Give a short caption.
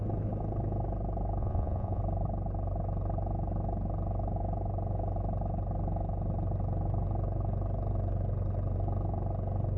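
Cessna 172's piston engine and propeller running steadily, heard from inside the cockpit as the plane taxis onto and rolls along the runway.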